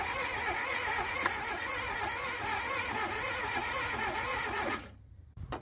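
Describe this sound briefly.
Fiat 127's old four-cylinder petrol engine running with its revs wavering up and down.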